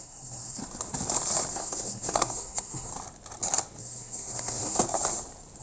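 Gift-wrapped paper parcels rustling and crinkling, with polystyrene packing peanuts shifting, as hands rummage through a cardboard box. It comes in irregular bursts, the loudest at the start and about two and three and a half seconds in.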